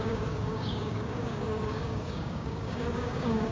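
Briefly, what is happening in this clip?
Honeybees buzzing at a hive entrance, many wingbeats blending into a steady hum.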